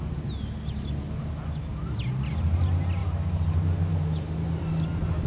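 A truck engine running steadily at low revs, its rumble growing a little stronger about two seconds in, with short high chirps over it.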